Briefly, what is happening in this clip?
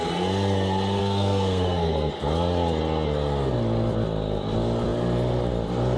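Peugeot 103 moped's small two-stroke engine revving under way, its pitch rising and falling with the throttle.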